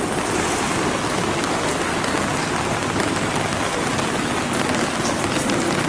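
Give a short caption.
Heavy rain falling steadily, a dense even hiss scattered with small ticks of individual drops.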